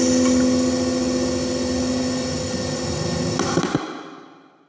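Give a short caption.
The last chord on a plucked acoustic string instrument rings out and slowly fades.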